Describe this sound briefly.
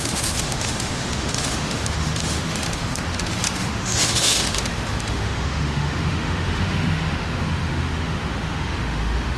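Steady outdoor hum of distant road traffic.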